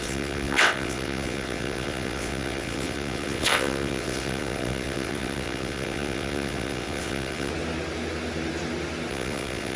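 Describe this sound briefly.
Steady low machine hum.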